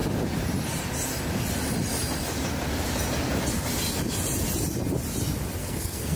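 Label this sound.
freight train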